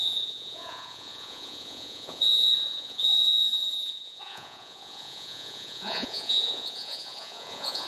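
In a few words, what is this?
whistle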